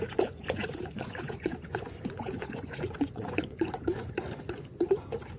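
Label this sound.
pouring water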